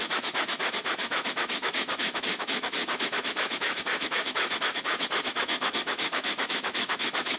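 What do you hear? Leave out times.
Breath of fire: rapid, evenly paced forced breaths through the nose, kept up without a break, each exhale a short sharp puff.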